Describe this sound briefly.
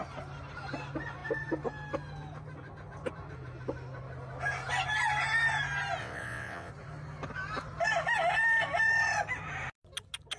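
Gamefowl roosters crowing again and again, the crows often overlapping, from more than one bird.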